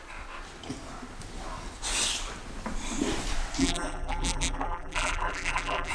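Heavily pregnant American Bully dog panting hard, with scratching and rustling as she digs at the fleece bedding of her whelping box; the panting turns fast and even over the last couple of seconds. Heavy panting and nest-digging are the signs that, to her owners, mean labour has begun.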